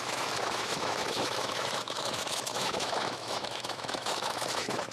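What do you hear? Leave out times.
Fabric walls of a roof-rack shower privacy tent rustling and crinkling as they are handled and taken down, with scattered clicks and knocks.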